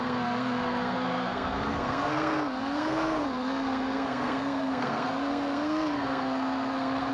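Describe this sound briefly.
Quadcopter drone's motors and propellers running steadily in flight.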